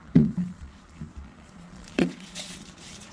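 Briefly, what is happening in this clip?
Handling noises while making a sandwich.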